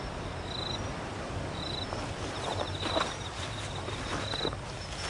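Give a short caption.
Crickets chirping faintly in short, repeated chirps and trills, with a few soft taps like footsteps.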